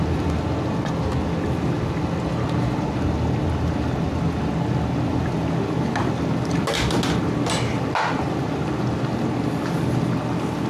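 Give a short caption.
Chicken and pork pieces simmering in their juices in a large pot, a steady bubbling hiss.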